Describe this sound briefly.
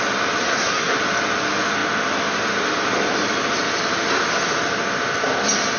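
Steady mechanical hum of workshop machinery.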